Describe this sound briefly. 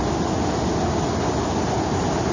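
Tortum Waterfall and the rapids at its foot, water falling and rushing over rocks in a loud, steady rush.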